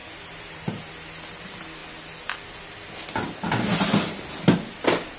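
Parts of a National 12V cordless drill-driver handled and fitted back together by hand: a click about half a second in, a burst of rustling and scraping around three and a half seconds in, then two sharp knocks of hard parts against each other.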